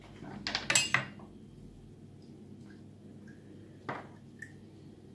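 Metal spoon clinking against dishes: a quick run of clinks about half a second in, then a single click and a lighter tap near the end.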